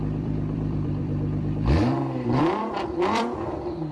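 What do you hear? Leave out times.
Nissan GT-R R35 Nismo's twin-turbo V6 idling through an Armytrix aftermarket exhaust after a cold start.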